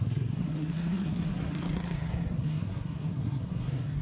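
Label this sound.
motorcycle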